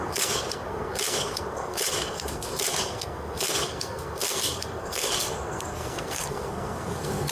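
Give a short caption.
Plastic-framed Tokyo Marui 1911-type gas blowback airsoft pistol firing on propane from an extended 40-round magazine.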